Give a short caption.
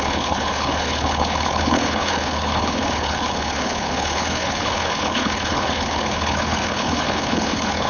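Evinrude Mate 2 HP outboard motor running in a test bucket of water. It settles at a low idle.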